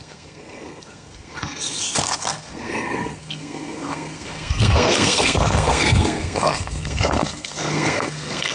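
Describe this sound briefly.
Handling noise: rustling, scuffing and light knocks of hands working hammock cord and fabric.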